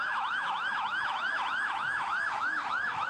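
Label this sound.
siren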